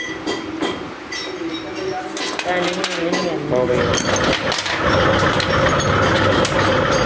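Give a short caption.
Workshop noise.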